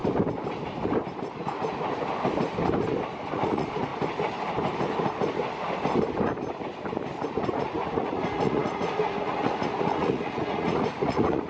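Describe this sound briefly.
Passenger coaches of an express train rushing past close by at speed, wheels clattering over the rail joints.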